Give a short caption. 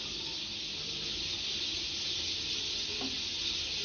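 Many small birds twittering in the trees in a continuous high chorus, with a few short louder sounds.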